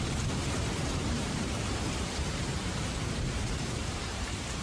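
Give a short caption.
Steady rain falling, from a rain ambience recording.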